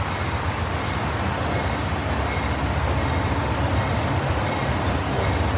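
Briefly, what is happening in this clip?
Amtrak GE Genesis diesel locomotive drawing a passenger train into the station, its engine giving a low rumble.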